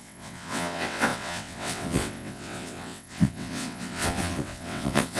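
Scattered hard plastic clicks and knocks from a white plastic citrus juicer as its reamer is handled and fitted onto the base. The sharpest knock comes about three seconds in.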